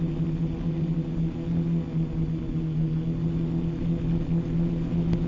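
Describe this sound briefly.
Quadcopter's electric motors and propellers droning steadily in flight.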